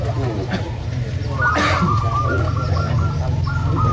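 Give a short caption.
Several zebra doves (perkutut) cooing together from hanging contest cages, their repeated rolling coo phrases overlapping.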